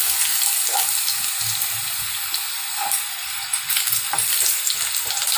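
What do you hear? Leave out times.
Sliced garlic frying in hot oil in a non-stick kadhai with dried red chillies and panch phoron, sizzling steadily as a wooden spatula stirs it, with scattered small clicks. The sizzle slowly grows quieter.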